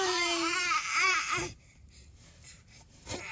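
Six-month-old baby crying out in wavering wails for about a second and a half, then falling quiet.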